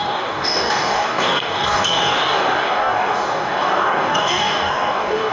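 Indoor court game play: many short, high squeaks of players' shoes on the sports-hall floor, with a few sharp thuds of the ball.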